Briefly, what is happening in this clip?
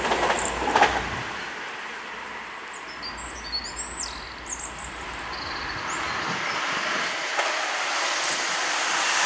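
Dutch electric passenger trains on the rails.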